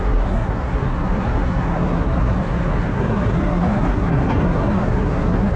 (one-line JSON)
{"title": "New York Manhattan Bridge", "date": "2008-03-31 16:54:00", "description": "Metro sound under the Manhattan bridge in NYC", "latitude": "40.70", "longitude": "-73.99", "altitude": "3", "timezone": "America/New_York"}